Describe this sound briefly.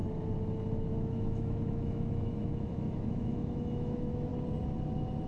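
A 2014 MAN Lion's City CNG city bus running under way, heard on board.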